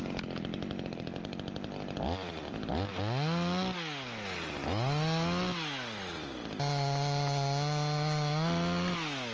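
Small Proyama two-stroke climbing chainsaw running and cutting a limb. It revs up and down in several bursts, holds high revs for a couple of seconds, drops lower as it bites into the wood, then stops abruptly near the end.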